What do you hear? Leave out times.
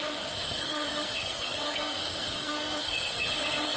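CNC router spindle whining steadily while its small end mill cuts a pocket in a pine door panel.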